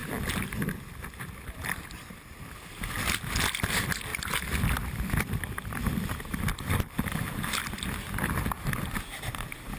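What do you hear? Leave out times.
Whitewater of a river standing wave rushing and splashing right against a GoPro at water level.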